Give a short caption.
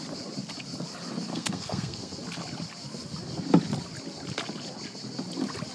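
Canoe paddling: a paddle dipping and splashing in the river water, with a few short knocks (paddle against the hull).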